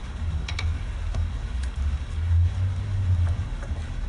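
Light metallic ticks and clicks from a small screwdriver turning the height screws of a Stratocaster's steel bridge saddles while the string action is set. A quick cluster of clicks comes about three-quarters of a second in, then single ticks spread out.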